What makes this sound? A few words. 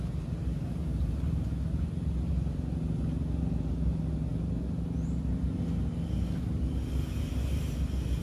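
engine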